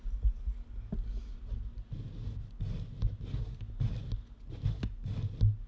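Irregular low thumps and rubbing with a few sharp clicks as a hard plastic stroller seat frame is handled and turned.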